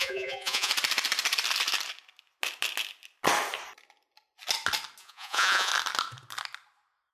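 Small hard-shelled chocolate candies rattling quickly inside a plastic candy tube and pouring out in several bursts. A short rising chime sounds near the start.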